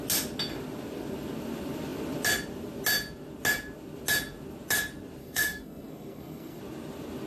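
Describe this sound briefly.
Hand hammer striking a hot tomahawk head, forged from a black powder rifle barrel, on a steel anvil.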